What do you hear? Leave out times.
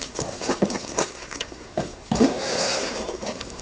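Close-up eating sounds: a person chewing and biting a mouthful of rice and pork trotter eaten by hand.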